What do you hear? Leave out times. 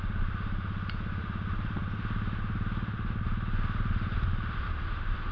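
Royal Enfield 500cc single-cylinder motorcycle engine running at low speed, with vehicle horns blaring over it.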